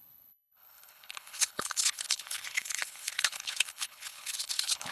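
A cardboard toy box being torn open by hand, with a dense run of tearing and crinkling starting about a second in.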